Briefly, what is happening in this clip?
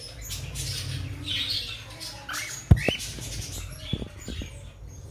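Cockatiel chick calling: runs of raspy, hissing calls with short rising chirps now and then.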